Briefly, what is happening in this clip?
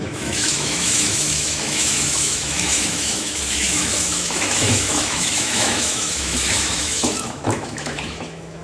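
Water sloshing and splashing in a plastic basin in a steel sink as vegetables and raw pork are washed by hand.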